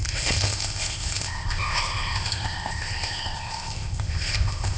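A rooster crowing once, a single call of about two seconds starting about one and a half seconds in, with a rising opening and a lower, falling tail.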